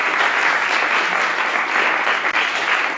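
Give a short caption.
Audience applauding: a few scattered claps.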